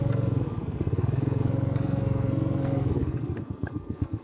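Small motorbike engine running close by at a steady speed, then dropping back to an uneven idle about three seconds in.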